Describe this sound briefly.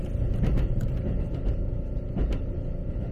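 Inside a JR local electric train on the move: a steady low rumble of wheels on rails, with scattered short clicks.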